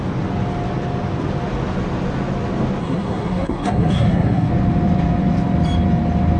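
Otis elevator car riding down: a steady mechanical hum with a low rumble and a thin high tone, getting a little louder about halfway through. A short click with a brief high beep comes three times, about two seconds apart.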